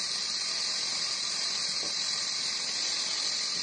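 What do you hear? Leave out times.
Large sawmill band saw running and cutting through a wooden block, a steady high hiss.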